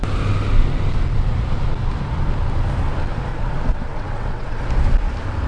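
Wind buffeting the camera's microphone, a loud, uneven low rumble that rises and falls in gusts.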